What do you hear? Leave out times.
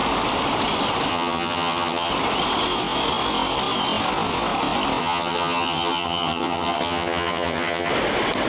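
Steady rush of stream water spilling over rocks.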